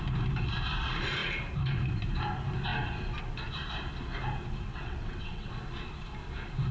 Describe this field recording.
contact microphones on metallic fence in a forest